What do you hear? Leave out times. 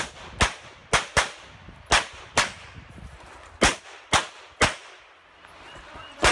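A pistol fired in a run of sharp shots, mostly in quick pairs, with short pauses between groups as the shooter moves through a practical-shooting stage.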